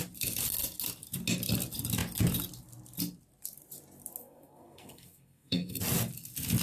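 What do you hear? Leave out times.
Burned copper windings being torn out of a 1 HP water pump motor's stator with pliers: irregular bursts of tearing and scraping, with occasional knocks of metal on metal.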